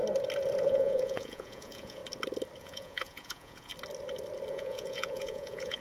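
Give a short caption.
A snorkeler's slow breathing through the snorkel, picked up by a submerged camera.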